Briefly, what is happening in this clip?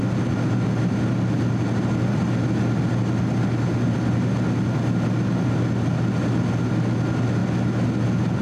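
Steady in-flight cabin noise of a Boeing 767-300 airliner: a constant low drone from its jet engines and the airflow over the fuselage, with a faint steady high whine above it.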